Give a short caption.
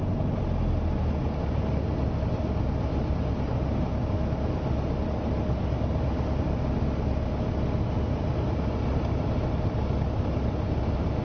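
Piper PA-28-181's four-cylinder Lycoming piston engine and propeller running steadily, heard from inside the cabin on approach.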